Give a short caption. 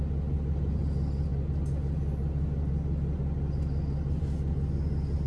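2011 Orion VII bus's Cummins ISL9 diesel engine running with a steady low drone, heard from inside the bus.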